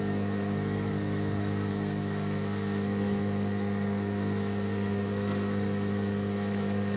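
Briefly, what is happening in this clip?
Steady electrical hum from repair-bench equipment, switched on just before and holding a constant pitch, with a buzzing edge and a thin high whine above it.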